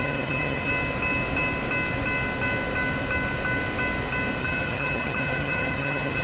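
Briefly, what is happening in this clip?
A long Union Pacific coal train's loaded hopper cars rolling past: a steady rumble of wheels on rail, with several high-pitched tones held steady throughout.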